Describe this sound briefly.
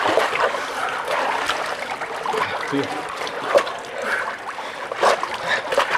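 Swimmers splashing in canal water close by: a steady run of splashes and sloshing.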